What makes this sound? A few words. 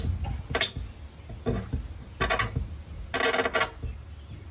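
dog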